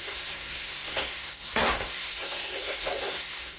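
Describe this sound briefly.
Fried rice sizzling in a wok while a metal ladle stirs and scrapes it, with frequent sharp clacks of the ladle against the pan.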